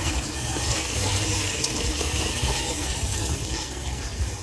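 Cooking oil poured from an aluminium pot into a metal kettle: a steady trickling pour that thins out over the last second or two as the pot drains.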